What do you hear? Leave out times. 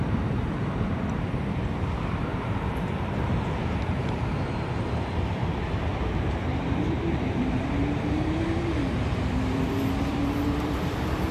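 Steady low rumble of a Boeing 747's jet engines as it climbs away after takeoff.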